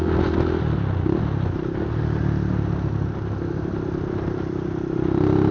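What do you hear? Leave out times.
Motorcycle engine heard from the rider's seat, pulling away and easing off through several gear changes. The pitch climbs in steady pulls.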